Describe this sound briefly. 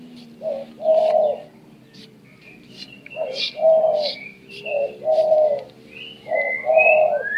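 Doves cooing in a series of low, separate notes.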